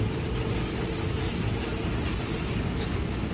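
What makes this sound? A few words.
machinery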